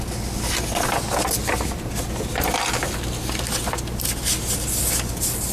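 Paper rustling softly as printed cross-stitch chart sheets are unfolded and laid down, in short scattered crinkles, with the loudest one about two and a half seconds in.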